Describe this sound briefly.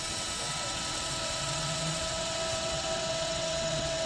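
Homemade CNC router milling a circular groove into a plate: the spindle runs with a steady high whine over the cutting noise, while the axis motors repeatedly rise and fall in pitch as the cutter follows the curve.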